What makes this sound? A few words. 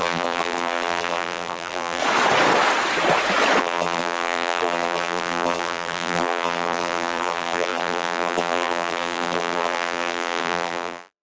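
surf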